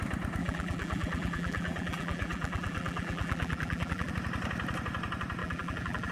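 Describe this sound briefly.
The single-cylinder diesel engine of a Quick G1000 two-wheel hand tractor runs steadily under load while the tractor, on cage wheels, works a flooded rice paddy. The firing strokes give an even, rapid beat that holds without a break.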